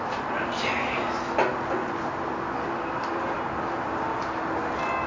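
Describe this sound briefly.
Wire-feed welder arc crackling in two bursts.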